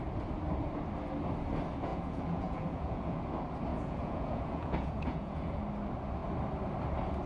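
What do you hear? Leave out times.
Yoro Railway 610-series electric train heard from inside the cab as it slows into a station: steady rumble of wheels on the rails.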